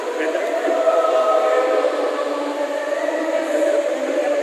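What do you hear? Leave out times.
A choir singing a sustained hymn in many voices.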